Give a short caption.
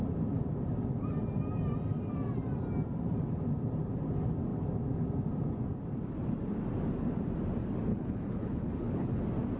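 Steady roar of cabin noise inside an Airbus A350-900 airliner in flight, the low rush of airflow and engines holding at one level.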